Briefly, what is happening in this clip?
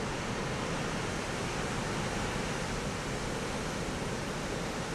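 Heavy storm surf breaking, a continuous rushing noise of big waves.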